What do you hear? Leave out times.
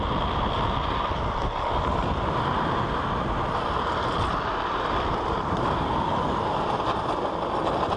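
Wind buffeting a helmet-mounted camera mixed with the steady rumble and scrape of a drift trike's hard rear wheels rolling and sliding on asphalt at downhill speed. It is loud and even throughout.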